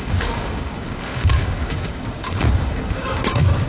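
Badminton rally: rackets striking the shuttlecock, a sharp hit roughly every second, over a low hall background.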